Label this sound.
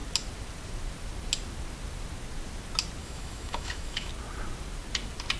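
computer clicks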